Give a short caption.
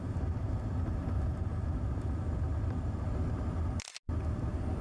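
Let 410 turboprop engine and propeller running steadily as the aircraft taxis on a dirt airstrip, heard from inside the cabin.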